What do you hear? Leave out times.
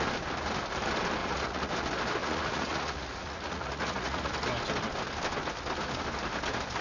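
Heavy rain hitting a car's roof and windshield, heard from inside the cabin as a dense, steady hiss.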